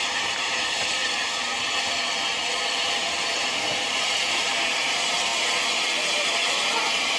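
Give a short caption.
Southern Railway Battle of Britain class steam locomotive 34072 drifting slowly into the station with a steady hiss, growing slightly louder as it nears.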